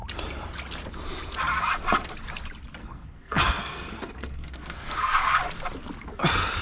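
Water sloshing and lapping against a fishing kayak's hull during a fight with a tuna on the line. Two short falling grunts or exhalations come about three and six seconds in, over a steady low rumble.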